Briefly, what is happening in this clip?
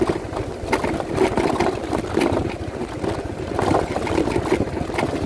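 Yamaha NMax 155 scooter's single-cylinder engine running under load, climbing a rough dirt road. Frequent short knocks and rattles come from the bumps.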